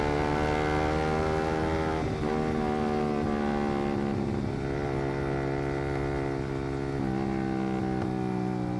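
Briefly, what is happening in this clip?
Suzuki GSX 150 cc single-cylinder motorcycle engine running through a short Pro Liner aftermarket exhaust, heard from the rider's seat while riding. Its pitch rises and falls with the throttle and breaks off several times, like gear changes. The note is deep and solid, not tinny.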